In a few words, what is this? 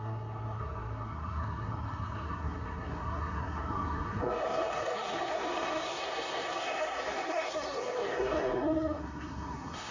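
train horn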